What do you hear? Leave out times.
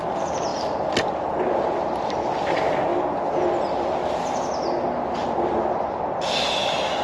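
Woodland ambience by a small campfire: birds calling with short high phrases and a faint low repeated call, over a steady hiss. Light clicks and crackles come from the fire and the sticks being handled.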